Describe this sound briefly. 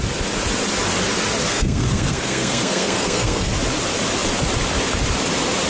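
Wind buffeting the microphone.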